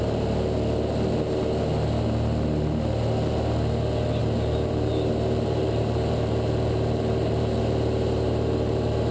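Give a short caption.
Cessna 172's six-cylinder Continental O-300 engine and propeller running at takeoff power through the takeoff roll and climb-out, heard from inside the cockpit as a loud, steady drone.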